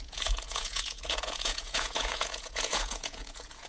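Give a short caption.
Foil wrappers of Panini Prizm basketball card packs crinkling and tearing as they are ripped open by hand, in bouts of crackling with short pauses between packs.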